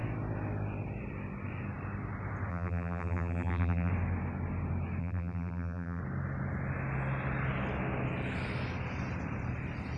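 A steady low engine hum under a rushing noise, growing slightly louder twice, about four and seven seconds in.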